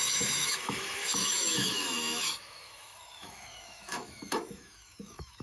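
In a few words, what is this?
power tool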